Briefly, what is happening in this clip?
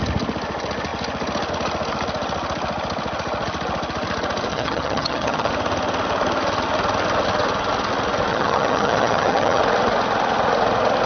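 Flathead Briggs & Stratton single-cylinder engine of a homemade belt-drive motorized bicycle running steadily under way.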